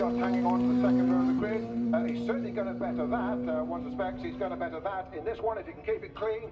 Silverstone Circuit, Towcester, UK - world superbikes 2005 ... super pole ...
world superbikes 2005 ... superpole ... one point stereo mic to sony minidisk ... plus commentary ...
5 May, 16:00